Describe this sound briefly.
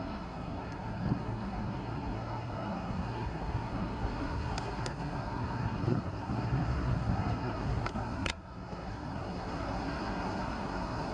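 Intercity coach's diesel engine pulling away and driving toward the listener.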